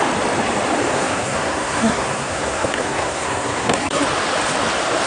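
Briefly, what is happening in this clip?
River water rushing steadily past the bank.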